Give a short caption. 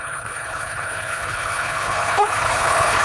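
DB class 218 diesel-hydraulic locomotive hauling a passenger train.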